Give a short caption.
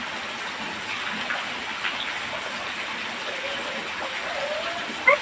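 A steady hiss of falling water.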